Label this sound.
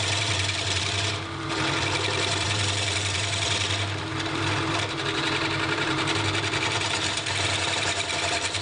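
wood lathe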